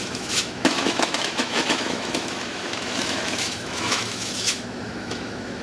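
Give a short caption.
Clear plastic bag crinkling and rustling in irregular bursts as dry pasta noodles are shaken out of it into a pot of boiling soup.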